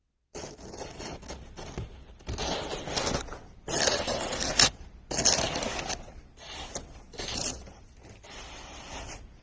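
Snow being scooped up, crunching and scraping in a run of uneven strokes, with the loudest scrapes about halfway through.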